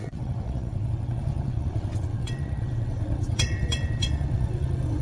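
Steady low motor drone, with sharp ringing metallic clinks of metal parts or tools: one about halfway through and three more in quick succession a little later.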